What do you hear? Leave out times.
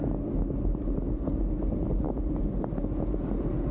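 Steady rush of wind on the microphone while riding a bicycle along a road.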